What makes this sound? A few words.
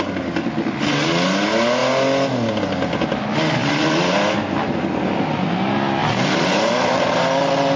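truck engine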